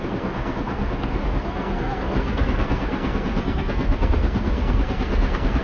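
Helicopter flying low, its rotor blades beating in a steady rapid chop, with a few louder swells about four to five seconds in.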